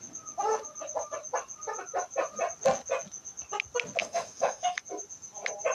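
Chickens clucking faintly in a quick run of short calls, with a few sharp high peeps in the second half, over a steady faint high whine.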